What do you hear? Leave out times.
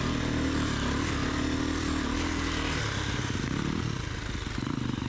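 KTM enduro dirt bike engine running under load on a rocky trail, its revs rising and falling with the throttle.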